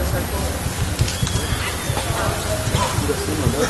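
Hoofbeats of a cutting horse and cattle moving on a dirt arena, a run of short dull thuds, with voices in the background.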